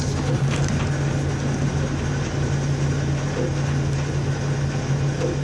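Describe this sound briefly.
ThyssenKrupp traction elevator heard from inside the car: scattered clicks.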